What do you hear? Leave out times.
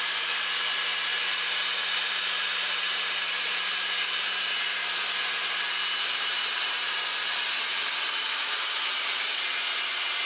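Homemade band sawmill running steadily while its blade rips a tapered board off a cant: a steady engine drone with a high hiss from the cut.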